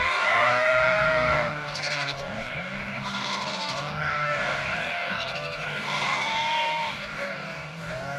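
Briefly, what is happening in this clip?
A flock of sheep bleating, with many calls overlapping and following one after another without a break.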